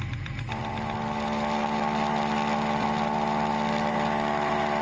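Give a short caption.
De Havilland Canada DHC-2 Beaver's Pratt & Whitney R-985 radial engine and propeller running steadily at take-off power through the take-off run and climb-out.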